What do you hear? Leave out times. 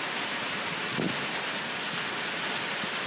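Steady hiss of heavy rain during a thunderstorm.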